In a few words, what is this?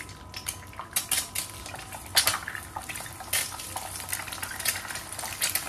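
frying pan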